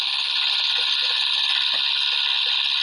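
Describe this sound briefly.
Band sawmill running, its blade giving a steady high whine, with a rushing hiss that comes in and swells as the blade cuts through a log on the carriage.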